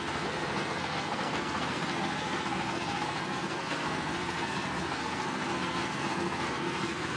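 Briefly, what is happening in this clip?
Screw-type mustard oil expeller running under load, crushing seed and pushing out oil cake: a steady mechanical noise with a constant hum.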